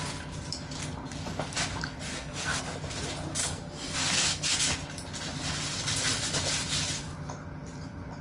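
A child eating spaghetti close to the microphone, slurping up noodles with a few short hissing slurps about halfway through, amid wet mouth and eating noises.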